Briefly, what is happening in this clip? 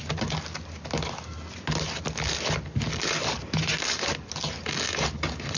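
Hands pressing and kneading fluffy slime, the trapped air popping in a quick, irregular run of sharp clicks and crackles.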